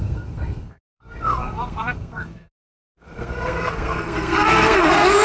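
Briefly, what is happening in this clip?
Racing quadcopter's electric motors and propellers whining.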